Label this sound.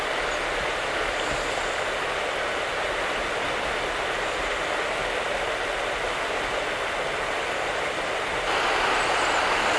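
river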